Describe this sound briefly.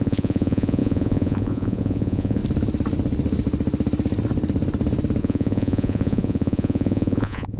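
Dirt bike engine running as it rides along, the revs dropping and climbing again several times.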